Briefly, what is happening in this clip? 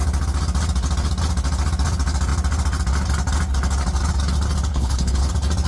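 Loud, steady idle of the 1940s Ford hot rod's engine, running without any rise or fall.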